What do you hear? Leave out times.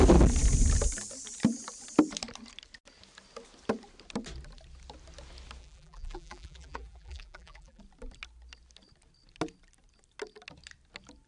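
Spray hissing steadily close to the microphone.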